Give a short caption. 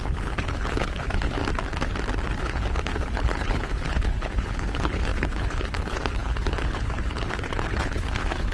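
Steady rain: a dense, even patter of raindrops.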